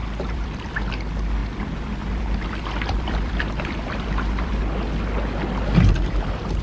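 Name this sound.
water splashing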